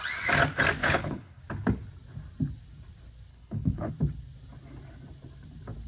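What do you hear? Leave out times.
Cordless drill driving screws into the wooden pickets and rails of a deck railing.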